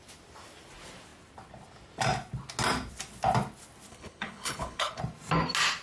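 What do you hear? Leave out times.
Clatter and sharp knocks of a stand mixer's stainless steel bowl and flat beater attachment being handled and fitted onto the mixer, in two bursts.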